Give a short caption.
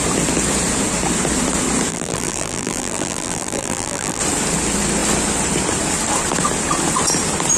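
Heavy rain falling on a flooded alley, a steady hiss, with footsteps sloshing through shallow floodwater.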